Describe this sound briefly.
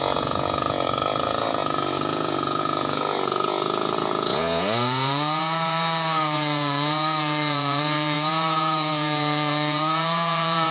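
Stihl 070 two-stroke chainsaw cutting timber.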